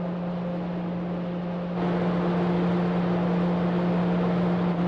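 Car ferry's steady engine and machinery drone heard from the open deck as it leaves port, a low hum under a rushing noise. It gets louder about two seconds in.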